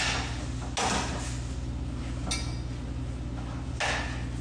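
Cookware being handled at a kitchen stove: three sharp clanks, the first the loudest, the other two about a second and four seconds in, over a low steady hum.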